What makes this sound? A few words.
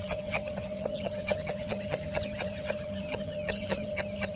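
animal calls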